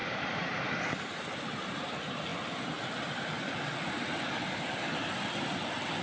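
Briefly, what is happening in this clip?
Steady, loud rushing of a fast-flowing river, an even wash of water noise with no breaks.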